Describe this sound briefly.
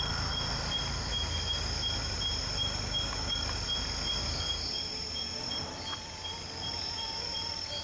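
Night chorus of crickets and other insects: a steady, high, fast-pulsed trill and a still higher band of repeated short chirps.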